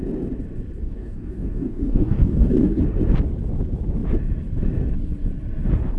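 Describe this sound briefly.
Wind buffeting the microphone of a camera flying with a tandem paraglider in flight.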